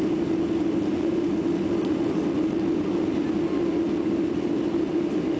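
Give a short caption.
Cabin noise of a Boeing 737-800 climbing out after take-off: its CFM56 engines and the rush of air, a steady low hum that does not change in level.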